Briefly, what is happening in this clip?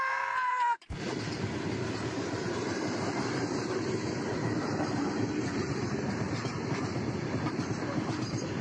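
Freight train of open-top box wagons passing close by.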